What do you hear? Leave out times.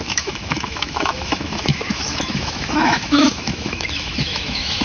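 A troop of rhesus macaques squabbling and feeding at a crate of tomatoes.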